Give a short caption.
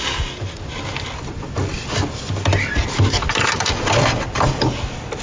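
Plastic catches on a car's rear-light bulb holder being worked by hand: scattered clicks and plastic rubbing over a low rumble.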